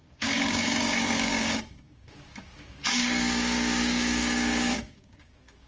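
Cordless impact wrench (rattle gun) undoing the bell-housing bolts of a T56 gearbox. It runs in two bursts, about one and a half and two seconds long, with a steady mechanical whine.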